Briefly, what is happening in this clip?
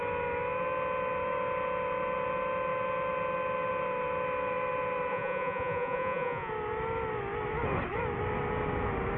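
DJI FPV quadcopter's motors and propellers whining in flight, a steady high-pitched hum.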